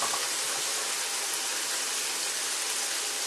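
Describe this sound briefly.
Shiitake mushrooms and onions sizzling steadily in a frying pan, simmering in a ladle of pasta water.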